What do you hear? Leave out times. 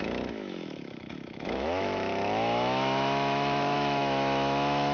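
Two-stroke chainsaw idling.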